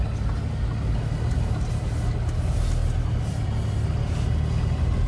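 Steady low rumble of a third-generation Toyota 4Runner's engine and tyres, heard from inside the cabin while driving.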